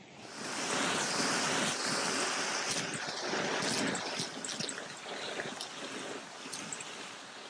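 Vacuum cleaner sucking a mess of seed shells, beads, sequins and coins out of a shag rug: a rushing suction noise full of crackling and rattling as debris is pulled into the nozzle, swelling about half a second in.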